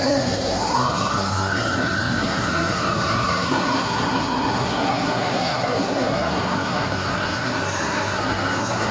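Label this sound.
siren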